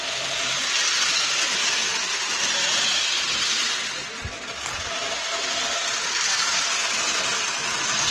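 HO-scale Thomas the Tank Engine toy train running on its plastic track: a steady hissing whir with a faint whine coming and going, and a soft knock about halfway.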